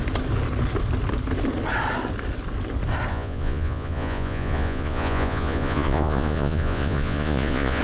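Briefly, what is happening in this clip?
Giant Trance X 2 mountain bike rolling along a dirt singletrack: steady wind buffeting on the camera microphone over tyre rumble, with frequent small rattles and knocks from the bike over bumps in the trail.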